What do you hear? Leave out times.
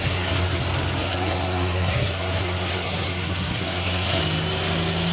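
A super or pro stock pulling tractor's engine runs hard under load, hooked to the weight-transfer sled.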